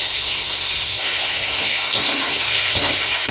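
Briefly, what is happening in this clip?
Sliced onions sizzling in hot oil in a metal pot, stirred with a metal spatula that scrapes and clicks against the pot, as they fry towards light brown.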